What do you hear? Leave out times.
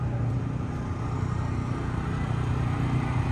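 A vehicle engine running steadily at a slow roll. Its low hum grows gradually louder as it draws closer.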